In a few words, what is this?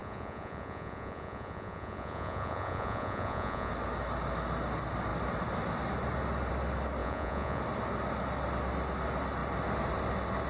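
diesel locomotive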